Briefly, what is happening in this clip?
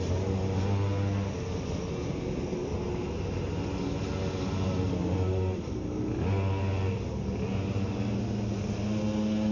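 Go-kart engines running close by, revved up and down several times, the pitch rising and falling with each rev over a steady running drone.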